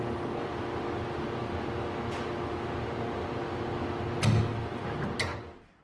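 Steady machine hum, like a fan running, with two sharp knocks about four and a half and five and a half seconds in, the first the loudest; the hum fades out just before the end.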